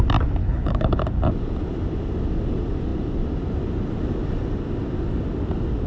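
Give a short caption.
Wind buffeting the microphone over the steady rush of sea surf, with a few light clicks scattered through it.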